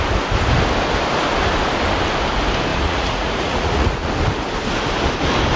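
Wind-driven surf washing in over a small sand beach, mixed with strong wind buffeting the microphone in uneven gusts.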